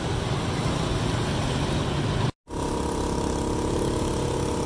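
Steady motorbike traffic noise heard from a moving motorbike, with many scooter engines running at road speed. After a brief cut-out about halfway, one underbone motorbike's engine runs steadily close by, with road noise.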